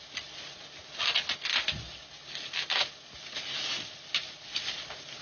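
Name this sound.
coffin handling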